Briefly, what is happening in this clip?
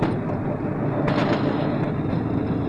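Auto-rickshaw's small engine running with road and traffic noise coming through the open-sided cab, with a few sharp knocks from the ride.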